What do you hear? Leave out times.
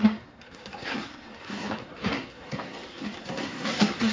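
Rummaging through a box of small metal hand tools: tools clattering and clicking against each other and the box in quick, irregular bursts.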